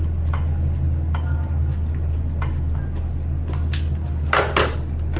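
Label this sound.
lighter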